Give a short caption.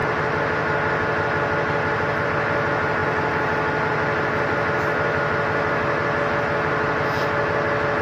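Steady hum of a ship's onboard machinery: a broad rush with several constant tones over it.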